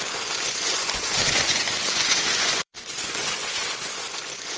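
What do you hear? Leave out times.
Paper being crumpled and rustled, a dense crackle.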